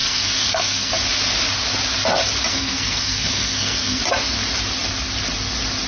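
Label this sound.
frying shrimp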